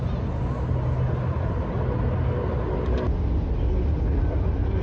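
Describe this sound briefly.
Road traffic by a busy city street, with a steady low engine hum.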